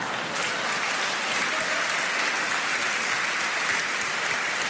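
Audience applauding steadily: many hands clapping at once.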